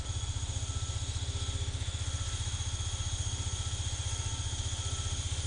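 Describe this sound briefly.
Cub Cadet 149 garden tractor's single-cylinder Kohler engine running steadily, without any change in speed.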